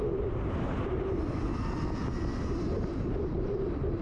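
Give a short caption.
Electric dirt bike under way, its converted motor and chain drive whining in a pitch that rises and falls with the throttle as it speeds up and slows, under heavy wind rumble on the microphone.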